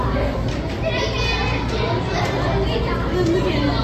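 Overlapping chatter of a crowd of visitors, children's voices among them, talking and calling out with no single clear speaker, over a steady low hum.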